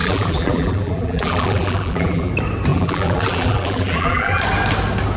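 Badminton rackets hitting a shuttlecock back and forth in a rally: several sharp hits a second or two apart.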